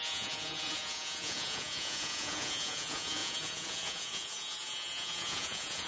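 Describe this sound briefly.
Handheld Skil marble saw, a small circular saw, running steadily as its blade cuts through an MDF sheet.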